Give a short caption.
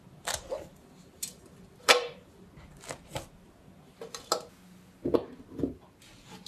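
Baked cookies being handled on a metal baking tray, lifted off and set down: about a dozen light clicks and taps at irregular intervals.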